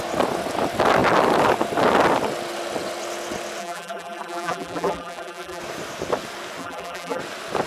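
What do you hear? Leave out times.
Road traffic with wind buffeting the microphone, making many short rough knocks.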